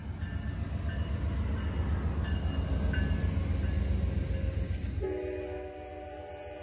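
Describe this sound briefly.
GE P42DC diesel locomotive passing close by at speed.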